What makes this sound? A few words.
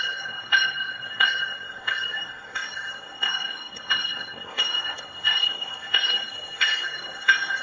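crossing bell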